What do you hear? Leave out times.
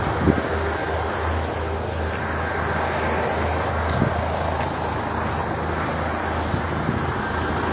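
Cicadas droning steadily.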